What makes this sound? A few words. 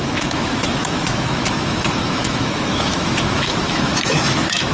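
knocking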